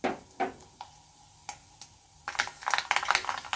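Mustard seeds in hot coconut oil in a kadai, starting to pop: a few scattered pops at first, then dense crackling from about two seconds in as the seeds burst.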